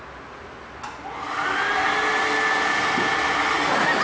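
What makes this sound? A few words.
hand dryer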